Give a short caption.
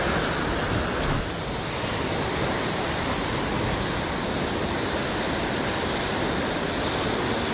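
Ocean surf surging and breaking against a rock ledge directly below.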